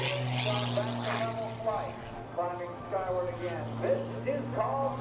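Oracle Challenger aerobatic biplane's 400-horsepower propeller engine droning steadily, its pitch dropping just after the start and then holding. A man's voice talks over it from about halfway.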